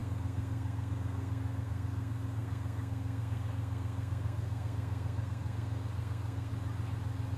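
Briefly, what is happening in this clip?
Steady low drone of an Amtrak B32-8WH diesel locomotive idling while the train stands at the platform, with a few faint clicks over it.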